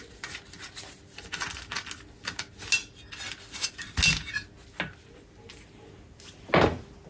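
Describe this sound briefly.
Metal clinks and knocks as parts are handled on a Csepel 125 motorcycle engine.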